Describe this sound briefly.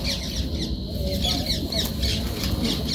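Birds chirping rapidly.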